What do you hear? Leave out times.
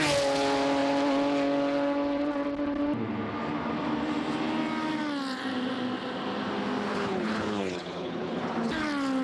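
Racing car engines revving hard and passing, their pitch climbing and dropping in steps at the gear changes.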